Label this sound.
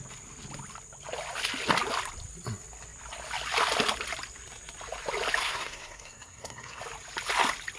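wading footsteps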